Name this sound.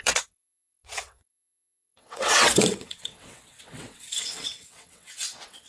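knocks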